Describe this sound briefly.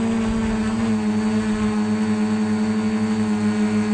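Carbon-frame quadcopter's motors and propellers droning steadily, heard from the camera on board.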